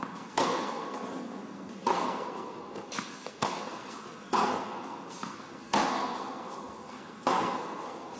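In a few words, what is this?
tennis ball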